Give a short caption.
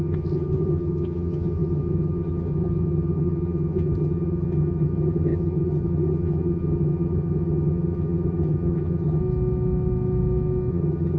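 Steady cabin drone inside an Airbus A320 on the ground after landing: low rumble with several steady engine and air-system tones.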